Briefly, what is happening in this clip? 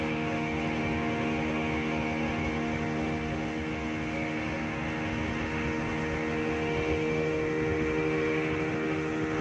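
Yamaha 200 hp outboard motor running steadily at speed while driving a fully loaded passenger speedboat, with wind and rushing water behind it.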